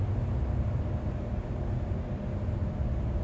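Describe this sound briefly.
Steady low hum of running commercial-kitchen machinery: a low rumble with several held tones over it, unchanging throughout.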